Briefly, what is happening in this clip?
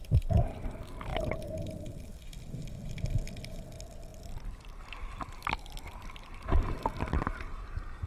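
Underwater handling of a speared dentex.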